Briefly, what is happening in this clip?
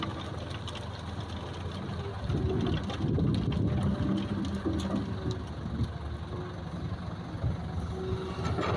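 Hitachi excavator's diesel engine running under working load.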